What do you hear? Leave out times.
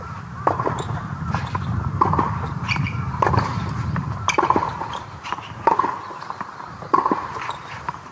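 A long tennis baseline rally on a hard court.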